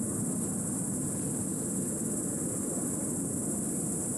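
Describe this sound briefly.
Cicadas calling in a dense chorus, one steady, unbroken high-pitched buzz.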